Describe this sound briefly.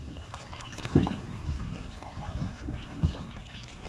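Hooked skygazer (topmouth culter) thrashing at the water surface while being played in on a line, in several bursts of splashing.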